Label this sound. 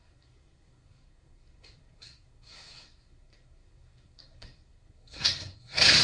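impact driver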